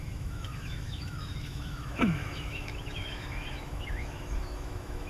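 Backyard ambience: a steady low rumble with scattered faint bird chirps, and one quick, sharp falling call a little over two seconds in.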